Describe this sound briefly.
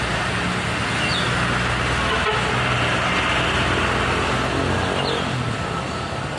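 A motor vehicle engine running steadily with a low hum.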